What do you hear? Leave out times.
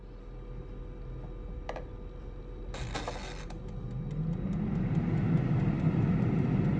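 Pensonic air fryer: a couple of clattery knocks and a click as the basket goes in and the controls are set.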